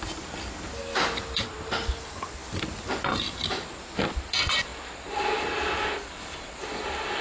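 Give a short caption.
Kitchen knife cutting taro on a thick wooden chopping block: irregular knocks of the blade striking the wood.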